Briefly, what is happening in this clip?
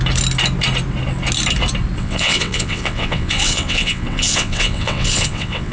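Hand ratchet wrench clicking as a bolt is tightened on a steel trailer dolly frame: repeated runs of quick pawl clicks with the back-and-forth strokes of the handle.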